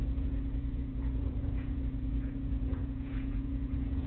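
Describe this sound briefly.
Steady low hum with a constant droning tone, and a few faint light ticks scattered through it.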